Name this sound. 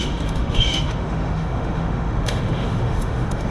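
bird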